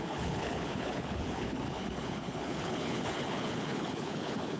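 Steady rush of a small stream spilling in little cascades over a concrete weir, with wind buffeting the microphone during the first few seconds.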